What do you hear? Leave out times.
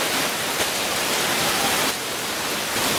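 Heavy rain pouring onto a road, a loud steady hiss that changes abruptly several times.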